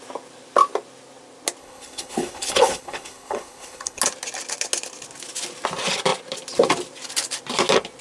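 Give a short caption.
Hands scrubbing and turning a plastic Mitsubishi coolant tank in a plastic basin of acid cleaner: irregular rubbing and scraping, with several sharper knocks of plastic on plastic and some wet sloshing.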